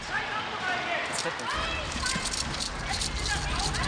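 Distant shouting and screaming voices, a woman in distress amid a loud argument. From about one and a half seconds in, quick footsteps of people running on a path, several steps a second.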